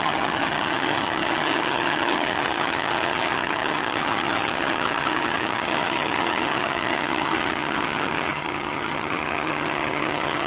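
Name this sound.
truck engine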